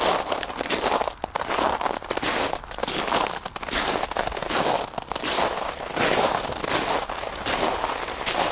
Snow steps Tallinn 21.01 near sea
Recorded Tascam DR44WL at winter morning near baltic sea
walk, footstep, walking, Winter, foot, step, shoe